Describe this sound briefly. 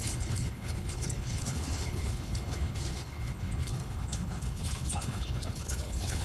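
Two dogs playing rough, chasing and wrestling each other on a grass lawn, with scattered light metallic jingling and quick clicks throughout.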